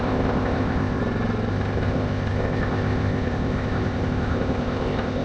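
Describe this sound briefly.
ATV engine running steadily under way at a cruising pace, loud and close, its pitch rising and falling slightly with the throttle.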